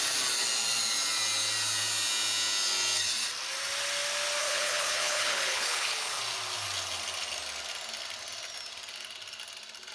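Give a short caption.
Makita angle grinder in a cut-off stand cutting through an 8 mm steel linear rail.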